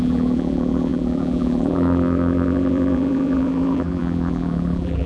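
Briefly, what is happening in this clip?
Yamaha Warrior 350's single-cylinder four-stroke engine, fitted with an FCR39 carburettor and a custom exhaust, revving up and down under a riding throttle.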